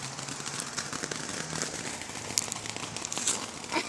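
Ground fountain firework spraying sparks: a steady hiss with rapid crackling pops.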